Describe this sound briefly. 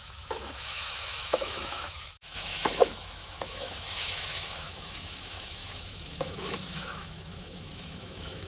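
Bitter gourd slices and tomato-onion masala sizzling in oil in an aluminium kadai while a perforated steel ladle stirs them, knocking and scraping against the pan at irregular moments.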